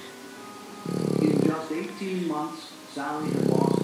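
Sleeping Boston Terrier snoring, with slack lips fluttering and bubbling: two buzzy snores, one about a second in and one near the end, with whistly, wavering pitched breath sounds between them.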